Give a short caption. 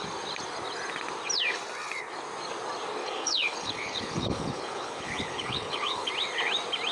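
Common tailorbird calling.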